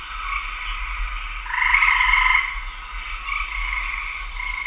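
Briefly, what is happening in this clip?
A chorus of frogs trilling.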